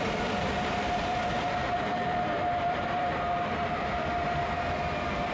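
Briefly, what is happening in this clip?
An NMBS/SNCB Class 18 electric locomotive and its passenger coaches arriving along the platform, growing louder as they come close.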